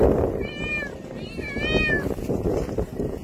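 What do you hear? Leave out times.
Several young stray cats meowing for food, many short high-pitched meows overlapping in quick succession.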